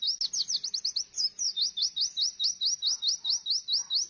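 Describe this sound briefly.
White-eye (pleci) singing its rapid 'tembakan' volley.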